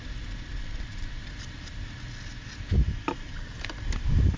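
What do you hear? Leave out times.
Wooden stir stick scraping and smearing Bondo glazing and spot putty along a seam in balsa sheeting, a steady soft scraping.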